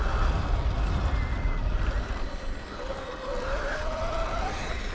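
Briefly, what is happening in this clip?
Electric dirt bike ridden on a rough dirt trail: the motor's whine rises and falls with the throttle.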